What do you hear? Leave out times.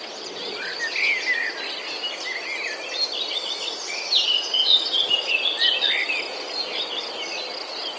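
Songbirds singing in repeated bouts of quick chirping notes over a steady, high insect trill that runs without a break.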